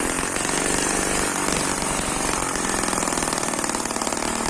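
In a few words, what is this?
model engine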